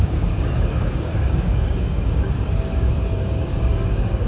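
Steady low rumble of an Airbus A380 cabin: air-conditioning and aircraft noise, even throughout, with a faint thin tone briefly in the middle.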